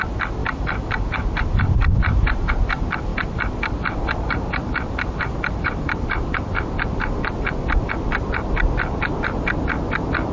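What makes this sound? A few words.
ticking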